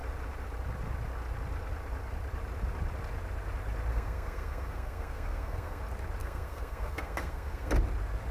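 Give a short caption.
Off-road 4x4 engines running as they drive through deep snow.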